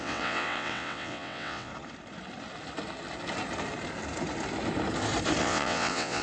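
Go-kart tyres crunching over loose gravel as the electric kart drives around the lot, growing louder to about five and a half seconds in and dropping away near the end.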